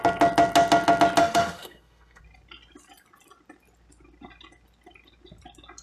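A black nylon slotted spoon knocking rapidly against a cast iron skillet, about a dozen ringing strikes in under two seconds. Then only faint, irregular popping as thickening onion gravy bubbles in the pan.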